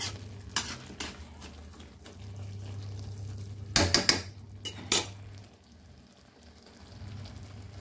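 A metal spatula scraping and clinking against a wok-like pan while thick gongura chicken curry is stirred, with a quick cluster of scrapes about three and a half seconds in. A low steady hum runs underneath.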